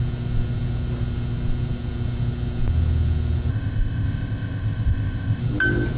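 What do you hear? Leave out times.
A low, steady hum.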